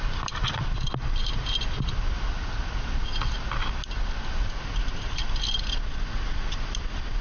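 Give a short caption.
Metal climbing gear, carabiners and cams on a harness, clinking and jangling in scattered bursts over a steady low rumble.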